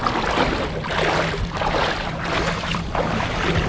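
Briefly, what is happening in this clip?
Wind buffeting the microphone over the wash of surf at the shoreline.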